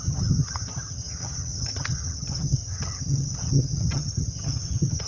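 Steady high chirring of insects, with footsteps on a dirt path and a louder thud about half a second in.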